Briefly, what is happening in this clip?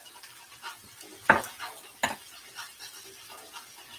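A spatula stirring a ground beef and potato mixture in a nonstick frying pan over a low sizzle, knocking and scraping against the pan.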